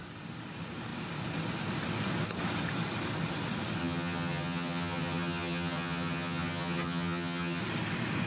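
Pot of chicken curry boiling on the stove: a steady bubbling noise with a few faint clicks.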